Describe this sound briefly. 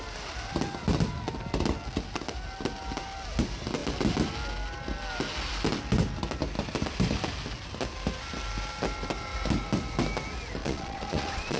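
Aerial fireworks bursting in a dense, irregular barrage.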